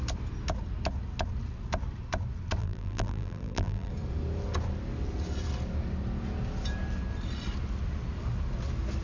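A cleaver chopping pork on a round wooden block: about nine sharp chops, two to three a second, which stop about three and a half seconds in. A steady low rumble of street traffic runs underneath.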